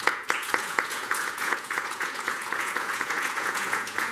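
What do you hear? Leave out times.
Audience applauding.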